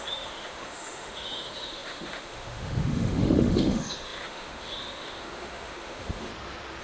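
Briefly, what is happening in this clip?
Outdoor ambience with scattered short bird chirps.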